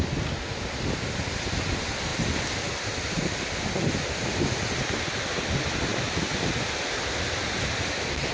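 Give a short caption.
Wind.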